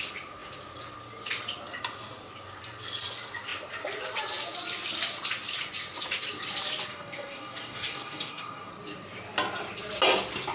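Water running from a tap and splashing, with scattered small clicks, and a sharp loud knock of something hard near the end.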